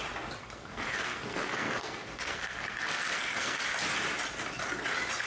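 Chunky plastic building blocks rattling and clattering as they are shaken and tipped out of a zippered bag onto a rug. The rattle starts about half a second in and keeps up to near the end.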